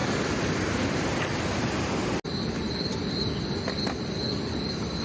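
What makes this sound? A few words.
water, insects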